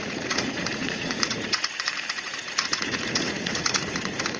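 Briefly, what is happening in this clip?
Bicycle tyres rolling over a gravel path: a steady crunching hiss full of small crackles and rattles.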